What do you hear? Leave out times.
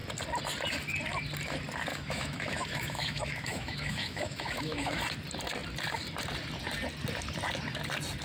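Two kittens eating rice from plastic bowls: quick, irregular wet chewing and smacking clicks.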